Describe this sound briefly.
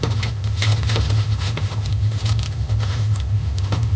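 Crinkling and rustling of a roll of clear plastic self-adhesive contact paper (Mactac) being handled and unrolled on a table.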